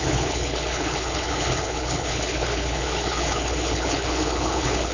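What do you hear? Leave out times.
Shrimp in a thick sauce simmering steadily in a saucepan as a spatula stirs through it.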